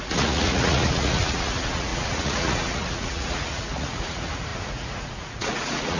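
A loud, steady rushing hiss with no tune or voice in it, like heavy rain or rushing water. It starts abruptly just after the beginning and cuts off shortly before the end.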